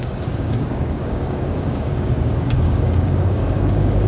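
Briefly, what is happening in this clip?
Engine and road noise of an SUV heard from inside its cabin while driving.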